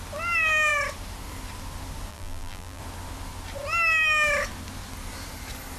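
Tabby cat meowing twice, two short calls about three and a half seconds apart.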